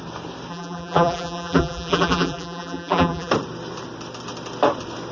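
Irregular clicks and light rattling knocks from a wire-mesh rabbit cage and its galvanised metal feeder, about half a dozen sharp knocks spread over a few seconds.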